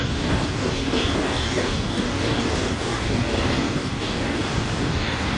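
Freight train of double-stack intermodal cars rolling on the rails: a steady, loud rumble of wheels on track.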